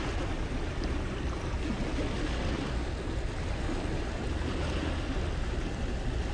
late aftrenoon sea, Novigrad - while reading, silently
15 July 2014, 20:00